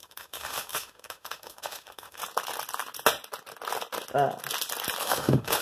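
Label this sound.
plastic packaging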